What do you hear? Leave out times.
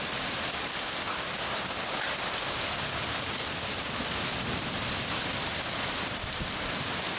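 Heavy rain pouring steadily onto pavement and roofs during a severe thunderstorm.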